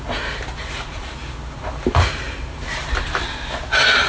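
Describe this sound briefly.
Scattered soft knocks and rustles of a person moving on a floor exercise mat while doing back and tummy lifts.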